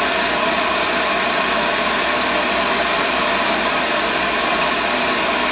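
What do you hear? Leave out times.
Propane lampworking burner running with a steady rushing hiss of flame and gas.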